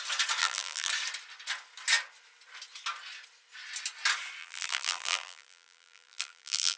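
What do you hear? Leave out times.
Irregular metallic clinking and scraping, with a couple of quieter lulls, as steel tools and parts are handled.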